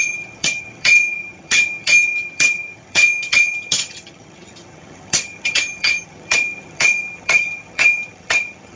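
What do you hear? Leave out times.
Hand hammer forging red-hot leaf-spring steel on an anvil.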